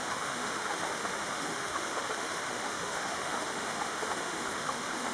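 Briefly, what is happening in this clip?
Steady rain falling: an even hiss with scattered louder drops.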